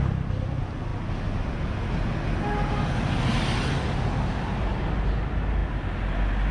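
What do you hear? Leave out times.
City street traffic: cars and motor scooters passing one after another, swelling as each goes by.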